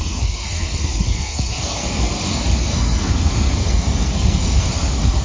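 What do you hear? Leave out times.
Surf on a sandy beach: waves breaking and washing in as a steady, loud hiss.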